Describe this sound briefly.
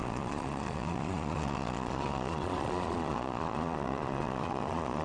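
Hitachi EX15-1 mini excavator's diesel engine running steadily under load, with a hydraulic whine that rises and falls as the boom and bucket dig.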